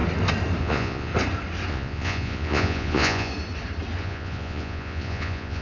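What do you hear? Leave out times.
Covered freight wagons rolling past close by, their wheels clacking steadily over the rail joints over a continuous rumble.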